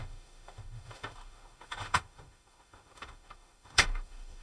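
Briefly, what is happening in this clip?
Dometic RV refrigerator door being lifted off and handled: a series of knocks and clatters.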